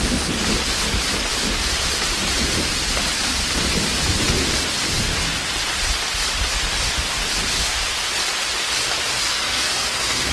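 Steady rain falling, an even hiss with no distinct drops or pitched sounds.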